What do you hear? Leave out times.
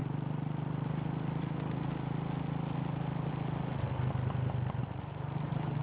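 Royal Enfield single-cylinder motorcycle engine running steadily under way, heard from on the moving bike. The engine note steps in pitch a few times.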